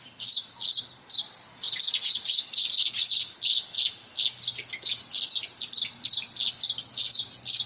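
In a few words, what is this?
birds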